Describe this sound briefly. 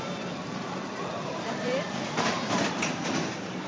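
Busy fairground din: many voices and shrieks over a steady rumble, as a small kiddie roller coaster train runs past rattling on its track.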